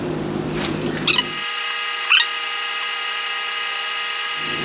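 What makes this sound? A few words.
tabletop knock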